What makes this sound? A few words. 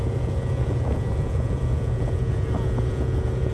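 race boat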